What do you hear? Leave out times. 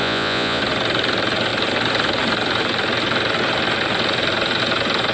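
Police helicopter, a Bell 412, hovering: a steady, even noise of rotor and turbine with no break, heard as playback through a phone's speaker.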